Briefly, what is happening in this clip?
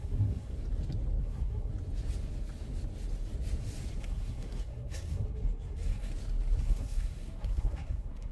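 Low, steady rumble of a car driving slowly on a snow-packed road: engine and tyre noise, with scattered light clicks and knocks.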